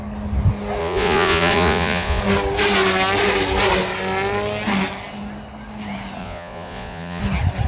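Goosky S1 radio-controlled helicopter in flight: the buzzing whine of its rotors and electric motors, its pitch wavering up and down as it manoeuvres. It is loudest from about one to four seconds in, dies down in the middle and grows again near the end.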